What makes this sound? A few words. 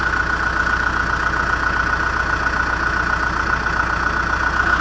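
backhoe engine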